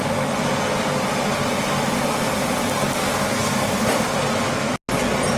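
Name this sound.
wire brush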